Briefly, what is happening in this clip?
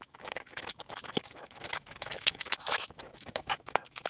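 Close-miked eating sounds: chewing with a dense, irregular run of clicky mouth sounds as spicy fried chicken leg pieces and stir-fried noodles are bitten and chewed.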